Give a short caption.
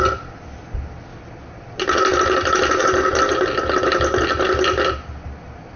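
Two dice dropped into a clear tumbler with a ringing clink.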